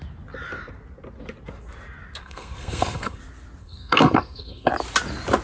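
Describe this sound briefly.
Irregular sharp clicks and knocks with a few scraping swishes, from hands working at the cover of a plastic outdoor wall light fitting to get it open.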